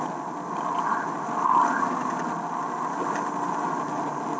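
Steady road and cab noise inside a moving lorry cab, with faint irregular ticking and a brief louder moment about one and a half seconds in.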